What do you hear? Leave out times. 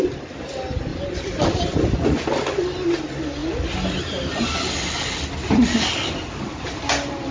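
Hard plastic toy-garage parts being handled and fitted together, with a few sharp clicks and knocks and some rustling, while voices murmur faintly.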